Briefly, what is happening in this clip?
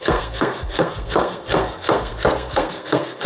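Chef's knife finely dicing green sweet pepper on a wooden cutting board.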